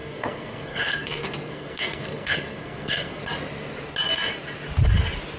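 Dishes and utensils clinking: a series of sharp clinks, roughly two a second, with a dull low thump about five seconds in.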